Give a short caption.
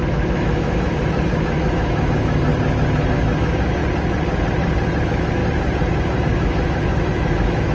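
Mercedes-Benz 911 truck's diesel engine idling steadily after an overhaul, heard from inside the cab.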